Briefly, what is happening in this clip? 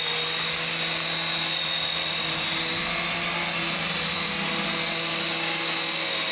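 Syma S107 coaxial mini RC helicopter in flight: its small electric motors give a steady high-pitched whine over the whir of its twin rotors.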